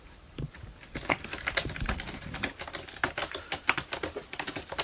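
Cat clawing at a corrugated cardboard scratcher: a quick, irregular run of scratchy clicks that starts about half a second in.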